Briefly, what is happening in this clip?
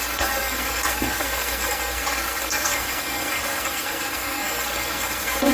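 Sauce sizzling steadily in a cast-iron tagine on the stovetop, with a few sharp clicks of metal tongs against a stainless steel bowl and the pot as chicken pieces are put back in.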